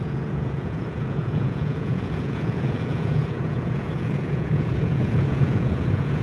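Car cabin noise while driving along a highway: a steady low engine and road hum.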